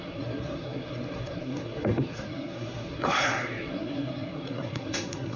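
A metal drinking tumbler set down on a table with one sharp knock about two seconds in, followed about a second later by a short breathy exhale after drinking. A few faint mouth and handling clicks follow as food is picked up.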